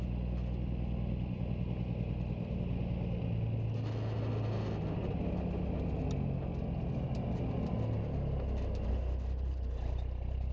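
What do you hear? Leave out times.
Caterpillar 3406E inline-six diesel of a 1998 Peterbilt 379, heard through 7-inch straight pipes while pulling a loaded trailer of about 100,000 lb gross. The exhaust drone rises and falls in pitch.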